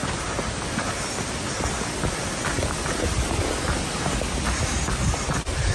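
Steady footsteps of a hiker in trail running shoes on a rocky, rooty dirt trail: a run of light, irregular steps over a low background hiss.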